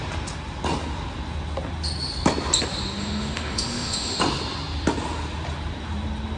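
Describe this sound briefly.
A tennis rally on an indoor hard court: racket strikes and ball bounces land as a series of sharp pops.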